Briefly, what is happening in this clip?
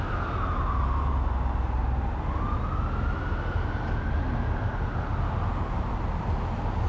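An emergency vehicle's siren wailing, rising and falling in pitch.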